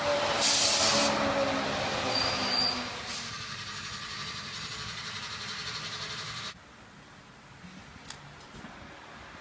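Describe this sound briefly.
Fuel pump dispensing heating oil into a drum: the pump motor hums steadily while oil rushes through the nozzle.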